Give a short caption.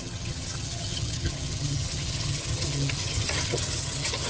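Pieces of meat frying in oil in a metal pot over a wood fire, a steady sizzle, as they are turned and stirred with a metal spoon, with scattered clicks and knocks against the pot.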